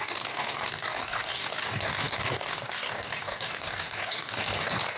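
Audience applauding, a dense patter of many hands that swells about two seconds in and again near the end.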